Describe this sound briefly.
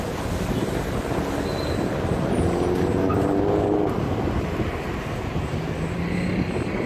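Road noise of a moving vehicle on wet asphalt, a steady rumble and hiss.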